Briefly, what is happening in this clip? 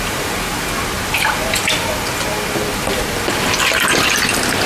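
Pickling brine poured from a small plastic cup through a plastic strainer into a glass jar of peppers: faint trickling and dripping in a few bursts.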